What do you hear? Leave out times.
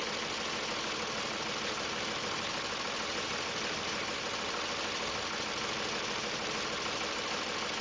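Oliver tractor engine running steadily, close by, while its front loader lifts a heavy lathe hung from a strap.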